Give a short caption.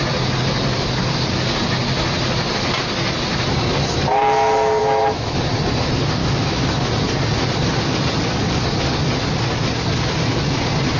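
NSW 38 class steam locomotive running with a steady rumble and hiss.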